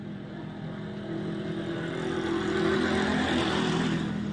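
Small motorcycle engine running steadily, growing louder from about one and a half seconds in, loudest around two and a half to three and a half seconds in, then easing back.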